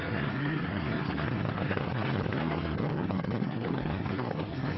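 Vanguard rocket lifting off, its liquid-fuelled first-stage engine firing with a steady, deep rushing noise.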